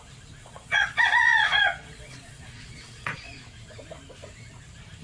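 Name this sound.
rooster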